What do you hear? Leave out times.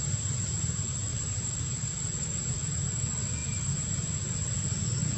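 Steady outdoor background.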